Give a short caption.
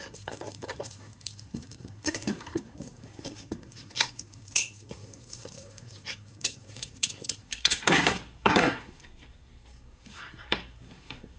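Heavy cable cutters biting through thick 1-gauge copper battery cable to cut off its terminal: a run of small crunching clicks as the handles are worked.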